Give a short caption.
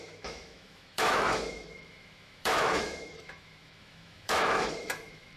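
Hammer blows on a steel punch held against a red-hot rivet, driving it out of an armour-plate tank hatch.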